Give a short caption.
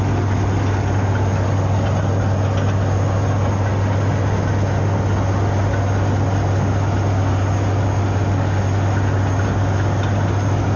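Cat D6C crawler dozer's diesel engine running steadily as the machine works, heard close up from on the dozer, with a strong steady low drone.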